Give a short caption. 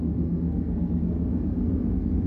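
Steady low rumble of a moving car heard from inside the cabin: road and engine noise while driving.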